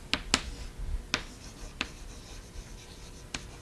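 Chalk writing on a blackboard: faint scratching, broken by a handful of sharp taps as the chalk strikes the board.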